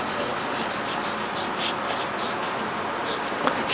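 A pen drawing a curved line on pattern paper: faint, light scratching in a series of short strokes.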